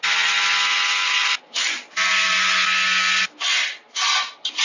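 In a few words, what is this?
drill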